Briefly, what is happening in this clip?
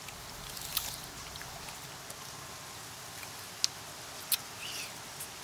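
Ice pops being licked and sucked: a few faint, scattered wet smacks and clicks over a quiet, steady background.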